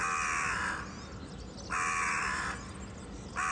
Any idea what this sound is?
Sound effects > Animals
Crow & Morning birds
A crow, very close to me and early morning birds singing. A magpie at the end, quite far. * Field recording.
early, bird, raven, echo, nature